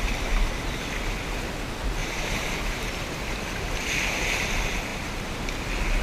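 Wind rumbling on the microphone over the soft, steady wash of small lake waves lapping at the shore, with two gentle swells of hiss in the middle.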